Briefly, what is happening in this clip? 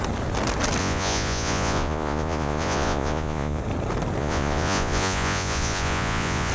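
Steady wind rush on the microphone of a moving motorcycle, mixed with the motorcycle's engine and road noise.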